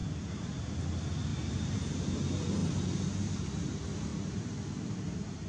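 Steady rushing of a muddy, flowing stream, with monkeys splashing in the water and the noise swelling a little about halfway through.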